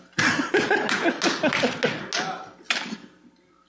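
A few people clapping, scattered single claps mixed with murmuring voices and laughter, dying away by about three seconds in.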